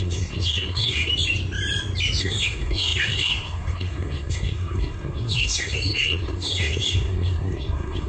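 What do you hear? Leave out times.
Birds chirping in repeated bouts of quick, high calls, with a faint steady high-pitched hiss underneath.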